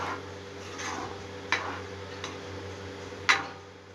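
Metal spoon knocking and scraping against the pan while stirring a thick curry: a few sharp strokes, the loudest about three and a half seconds in, over a steady low hum.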